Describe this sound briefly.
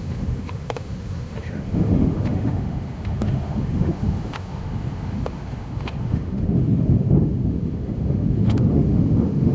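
Outdoor baseball catching drills.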